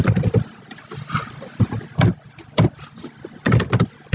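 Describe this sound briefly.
Computer keyboard being typed on: quick bursts of key clicks with short pauses and a few single keystrokes between.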